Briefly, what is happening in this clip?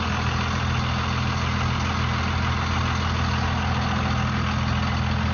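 1999 Dodge Ram 2500's 5.9 L Cummins inline-six turbo diesel idling steadily.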